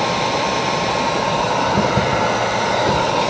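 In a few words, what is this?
heat gun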